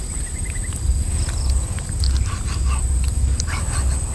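Knife slicing cooked meat on a thick wooden chopping block, giving a few light scattered taps and knocks, over a low rumble of wind on the microphone.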